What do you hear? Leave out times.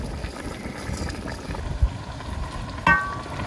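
A perforated metal skimmer clinks a few times against the rim of a metal cooking cauldron, each clink ringing briefly.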